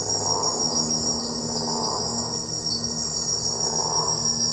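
Night insects in rainforest foliage, trilling in a steady, unbroken high-pitched chorus.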